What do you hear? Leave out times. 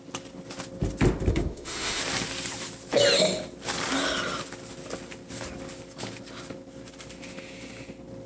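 A boy coughing into a tissue, as a reaction to the nasty taste of moldy chocolate.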